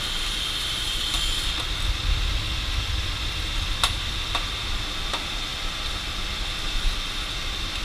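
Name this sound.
forge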